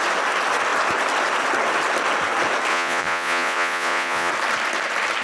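A large lecture-hall audience applauding, a dense, steady clapping that eases slightly near the end.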